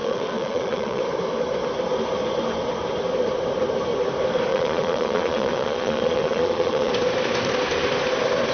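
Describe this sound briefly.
Hot oil in a wok sizzling as batter-coated chicken pieces deep-fry, over a steady low hum.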